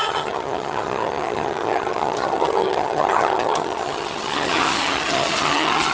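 Dense din of a crowded barn of hens clucking and calling all at once, with a louder single call right at the start.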